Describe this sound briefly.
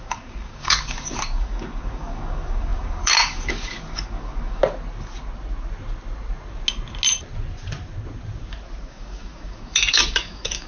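Metal hand tools and engine parts clinking and knocking as they are handled and set down while a Piaggio moped's two-stroke engine is taken apart.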